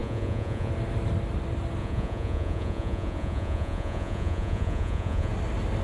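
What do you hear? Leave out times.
MAN TGA 33.480 truck's diesel engine running steadily, driving the hydraulics of its Palfinger PK 42502 loader crane as the boom unfolds and extends.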